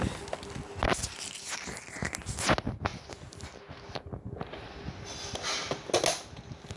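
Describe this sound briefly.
Hard plastic toy case being handled and opened: a series of sharp plastic clicks and knocks.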